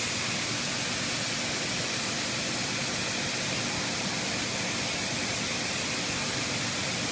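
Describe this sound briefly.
DMG DMU85 five-axis machining center deep-hole drilling with a long coolant-through drill: a steady hiss of high-pressure coolant spraying inside the enclosure along with the running spindle and drill.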